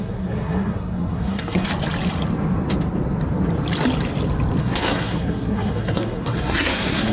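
A hooked Australian salmon splashing at the surface several times as it is played alongside the boat, over the steady low hum of the boat's idling engine.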